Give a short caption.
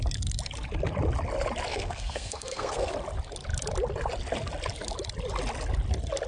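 Kayak paddle dipping and splashing in the lake with water lapping against the plastic hull, over a low rumble of wind on the microphone.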